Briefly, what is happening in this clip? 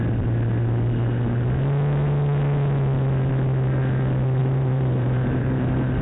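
Electric motor and propeller of an RC motor glider running at steady throttle, a whine with a rush of air, heard from a camera mounted on the plane.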